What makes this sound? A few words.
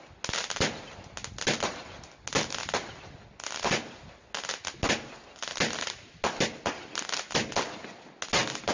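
firework cake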